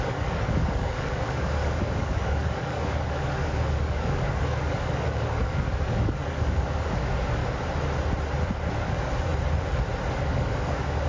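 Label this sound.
diesel railcar engine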